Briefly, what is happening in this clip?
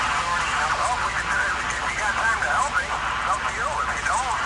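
Loram rail grinder running with a steady low engine rumble as it approaches.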